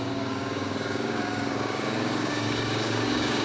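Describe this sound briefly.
A motor vehicle's engine running steadily, growing gradually louder.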